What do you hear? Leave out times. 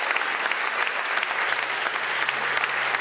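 Audience applauding steadily, many hands clapping at once as the award is handed over.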